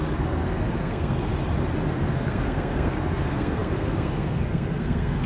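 Steady low rumble and hiss of a car, heard from inside the cabin, with no change in level.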